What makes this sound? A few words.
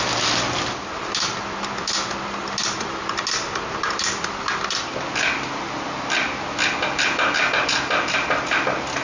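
metal clinking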